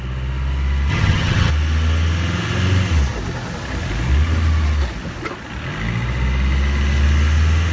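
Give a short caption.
OXE Diesel outboard engine running on a boat, its deep note stepping up and down in speed as the drive is shifted between neutral, forward and reverse, with wind and water rushing.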